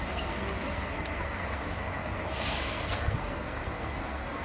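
Diesel locomotive's engine running as it approaches at low speed: a steady low rumble, with a short hiss a little over halfway through.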